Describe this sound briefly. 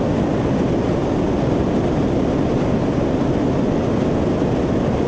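Steady drone of a Lockheed C-130 Hercules's four turboprop engines and propellers in cruise, heard from inside the aircraft.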